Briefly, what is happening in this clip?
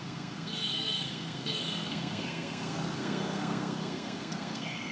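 Road traffic: vehicles passing one after another.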